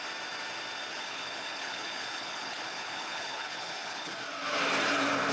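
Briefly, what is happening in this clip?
Colchester metal lathe running steadily while turning a brass bar.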